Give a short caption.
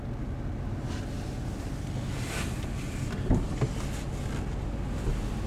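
The 2011 Dodge Dakota's 3.7 L V6 idling steadily, heard from inside the cab.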